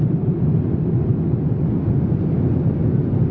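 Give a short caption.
Steady low rumble inside the cabin of a Boeing 787-8 Dreamliner climbing through about 27,000 feet: engine and airflow noise, with a couple of faint ticks.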